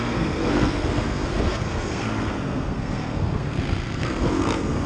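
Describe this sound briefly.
2016 Suzuki RM-Z450's single-cylinder four-stroke engine heard close up from the rider's helmet, revving up and falling back again and again as the throttle is worked around the motocross track.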